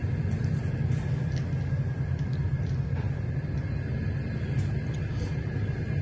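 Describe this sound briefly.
Passenger train rolling slowly along a station platform: a steady low rumble with a few faint clicks.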